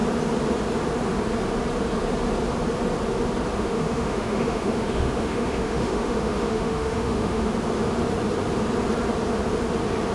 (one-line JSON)
{"title": "Botanischer Garten Oldenburg - bee hive", "date": "2018-05-27 15:50:00", "description": "bee hives revisited the other day, mics a bit more distant\n(Sony PCM D50, internal mics 120°)", "latitude": "53.15", "longitude": "8.20", "altitude": "7", "timezone": "Europe/Berlin"}